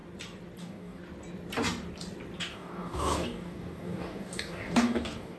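Close-up eating sounds: chewing on a burrito, with a sip from a mug about halfway through and a few sharp clicks and knocks, over a steady low hum.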